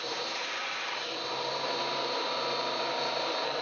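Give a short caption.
Belt grinder running steadily with a constant high whine and a low hum.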